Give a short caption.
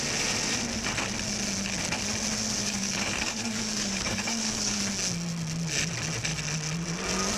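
Skoda Fabia RS Rally2's turbocharged 1.6-litre four-cylinder engine under hard load, heard from inside the cockpit over heavy road and wind noise.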